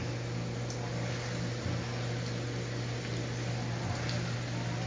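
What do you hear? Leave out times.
Flour-dredged shrimp frying in hot oil in a heavy cast iron skillet: a steady sizzle with faint pops, over a steady low hum. The oil is holding its heat with the shrimp in.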